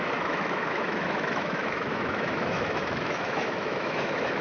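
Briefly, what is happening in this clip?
Steady running noise of a diesel-hauled train, heard from an open carriage window: wheels on the rails, air rushing past, and the engines of the pair of BR Class 20 locomotives at the head.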